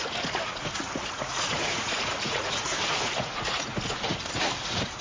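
Several people running through a rocky mountain stream: quick, irregular splashing footsteps over the steady rush of water.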